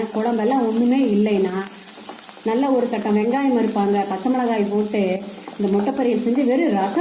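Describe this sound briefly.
Chopped shallots and green chillies frying in oil in a non-stick pan, stirred and scraped with a wooden spatula in repeated strokes over a steady sizzle.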